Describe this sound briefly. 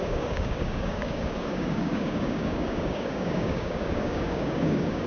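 Water rushing down a dam spillway: a steady, unbroken rushing noise.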